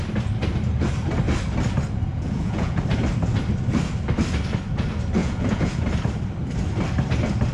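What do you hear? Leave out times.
Train passing close by, its wheels clattering over the rail joints in a continuous run of clicks and clunks over a steady rumble.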